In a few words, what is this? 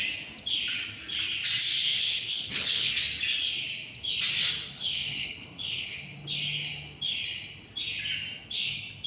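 budgie chick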